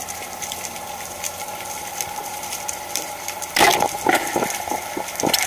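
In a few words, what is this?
speargun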